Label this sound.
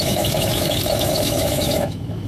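pouring water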